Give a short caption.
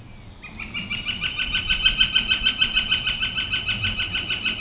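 Waterfowl on a lake calling.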